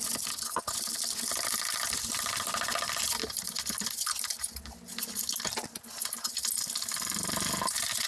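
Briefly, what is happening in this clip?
Wet abrasive scrubbing pad rubbing back and forth over a silver plate in citric-acid solution, a continuous scratchy, wet swishing in repeated strokes. This is the scrub that strips the oxidation from the silver.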